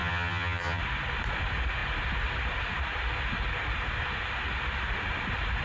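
Two sharp clicks of a computer mouse or keys, about a second in and two-thirds of a second apart, over a steady hiss of microphone noise.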